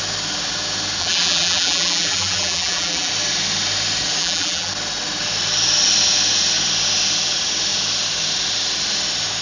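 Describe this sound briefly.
Belt grinder running with its electric motor humming as a pinned knife handle block is ground against the sanding belt, the hissing grind swelling and easing as the piece is pressed on and shifted.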